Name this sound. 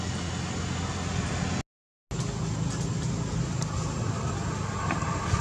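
vehicle engine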